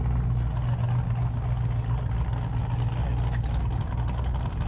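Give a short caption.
A car engine idling steadily, a continuous low hum with no change in speed.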